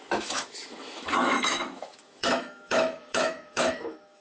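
Hammer blows on a bent steel tractor bolt clamped in a vise, struck to knock it back into line. There are several strikes, the last four about half a second apart, and each rings briefly.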